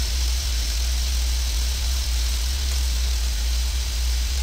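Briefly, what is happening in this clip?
Steady low hum with a faint hiss: the recording's background noise, with no other sound.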